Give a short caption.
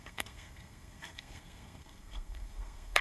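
Wet squishing and dripping as raw fish pieces are handled and set into broth in a pot.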